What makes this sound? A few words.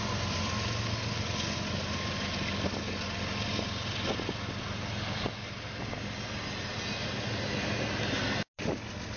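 freight train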